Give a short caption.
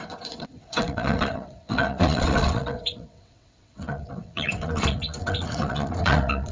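Budgerigar chattering and warbling, mixed with many small clicks as its beak works at a hanging bead-and-bell toy.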